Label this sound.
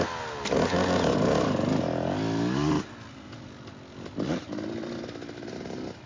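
motorcycle engine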